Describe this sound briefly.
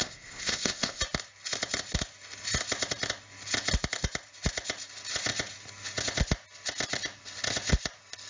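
MIG wire-feed welder arc crackling as a bead is laid inside a steel differential pan.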